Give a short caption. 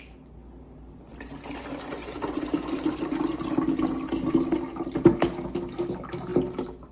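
Water filling a large plastic water jug in three long runs, its pitch rising steadily as the jug fills.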